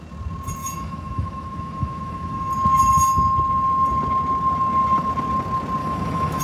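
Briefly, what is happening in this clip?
A hi-rail truck running along railway track on its rail gear and passing close by, a steady rumble of engine and wheels on rail.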